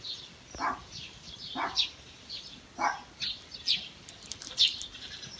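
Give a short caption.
A dog barking repeatedly in short calls.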